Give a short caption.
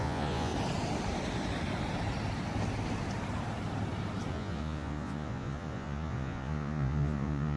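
City street traffic.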